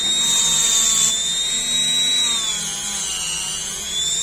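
Handheld electric rotary tool running at high speed with a steady high whine, its small wheel working the tip of a small screwdriver. The pitch dips a little about three seconds in, then recovers.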